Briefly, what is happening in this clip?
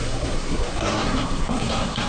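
Indistinct voices of people talking at a distance, with a few sharp knocks scattered through.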